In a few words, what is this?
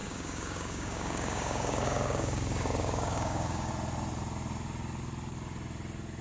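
engine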